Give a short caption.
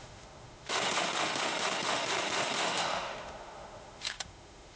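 Compensated 9mm Glock 19 pistol (KKM comp) firing Blazer 147-grain aluminum-case rounds: a string of rapid shots, a short pause.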